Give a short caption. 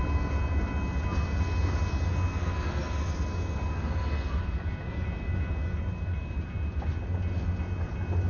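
Union Pacific manifest freight train rolling past: the steady heavy low rumble of the diesel locomotives and freight cars on the rails, with a clatter of wheels and thin steady high tones above it.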